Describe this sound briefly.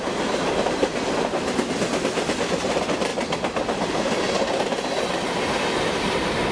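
Freight train of covered hopper cars rolling past at speed: a steady rumble and rattle of steel wheels, with rapid clicking over the rail joints.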